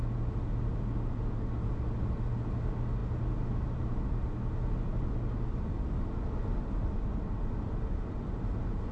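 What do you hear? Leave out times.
Steady road noise heard from inside a moving car's cabin: tyres on the highway and the engine running at cruising speed.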